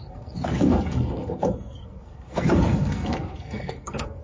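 Small outboard motor being pull-started: two hard pulls about two seconds apart, each a short rasping crank that fades without the engine catching. The motor has died and won't start.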